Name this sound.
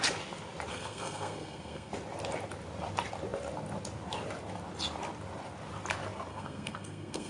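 pouring water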